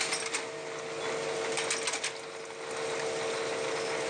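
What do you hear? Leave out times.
Index 25 automatic lathe running, turning 303 stainless steel under a flood of cutting oil: a steady mechanical clatter with a constant whine.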